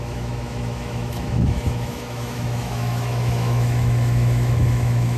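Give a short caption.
Neighbouring rooftop air-conditioning condenser running: a steady low mechanical hum.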